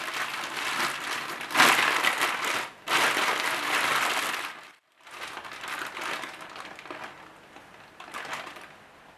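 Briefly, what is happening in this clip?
Thin plastic food bag crinkling and rustling as chicken breast is squeezed and worked in its marinade through the bag.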